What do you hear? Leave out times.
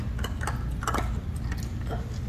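Shiba Inu puppy crunching dry kibble from its bowl, with irregular crunches and clicks all the way through.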